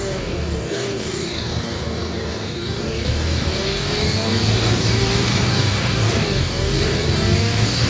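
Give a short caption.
Scania N230UD double-decker bus heard from inside on the upper deck: its diesel engine and ZF Ecolife automatic gearbox drive the bus along.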